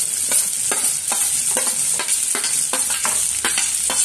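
Chopped onions sizzling as they drop into hot butter and oil with fried garlic and ginger in a non-stick kadhai. A steel spoon taps and scrapes against a steel plate about two to three times a second as the onions are pushed off.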